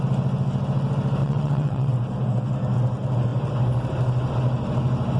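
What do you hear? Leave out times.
Steady engine drone and road noise inside the cab of a truck cruising down the highway.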